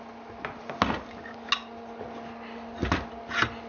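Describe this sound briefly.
Clanks and knocks of a metal circular saw being handled and set about on a wooden workbench: a handful of separate knocks, with a steady low hum underneath.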